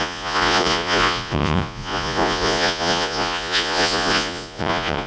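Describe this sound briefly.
Rustling and crinkling of a foam packing bag as two small cardboard boxes are pulled out of it, with a few sharper knocks as the boxes are handled and set down on a table.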